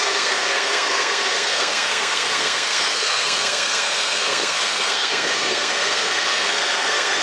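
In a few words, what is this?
radio static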